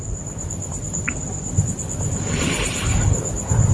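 A cricket trilling: a high, steady, pulsing tone, faint, over quiet room noise.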